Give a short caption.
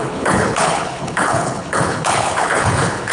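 Table tennis rally.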